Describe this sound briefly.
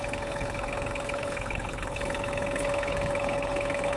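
Kubota KH-35 Bullpet mini excavator's diesel engine idling steadily.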